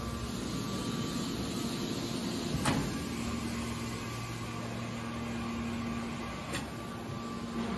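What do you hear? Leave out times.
Hydraulic scrap metal baler running: a steady hum from its motor and pump.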